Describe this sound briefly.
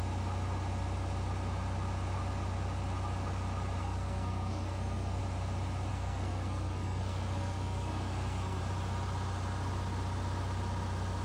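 Single-engine light plane's engine and propeller droning steadily in cruise, heard inside the cabin as a loud, even low hum.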